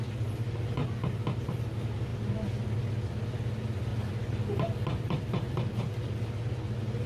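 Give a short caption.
Long slicing knife tapping against a cutting board as a cutlassfish fillet is cut into sashimi slices, in three short runs of quick taps over a steady low hum.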